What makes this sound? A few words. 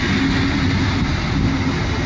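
train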